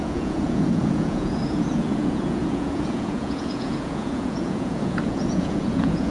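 Outdoor ambience: a steady low rumble, with faint, brief bird chirps now and then.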